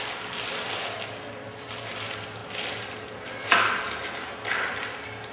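Soft rustling and handling noise from hands threading small beads onto monofilament, in several short bursts, with a sharper click about three and a half seconds in and another about a second later.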